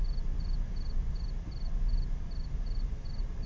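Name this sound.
cricket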